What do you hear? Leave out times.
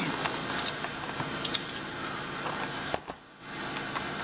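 Clear plastic blister packaging being handled, with scattered small clicks and crackles as the tray is moved and flexed, over a steady background hiss.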